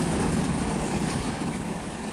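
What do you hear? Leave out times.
An express passenger train running through the station at speed close by: a loud, steady rush and clatter of coach wheels over the rails.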